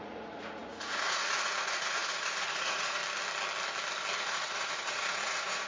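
Solid-wire MIG welding arc on argon/CO2 shielding gas, crackling loudly and steadily for about five seconds from just under a second in, then cutting off sharply. The gas flow is turned down too low, which gives an unstable, spattery arc. Before the arc strikes there is a steady low hum.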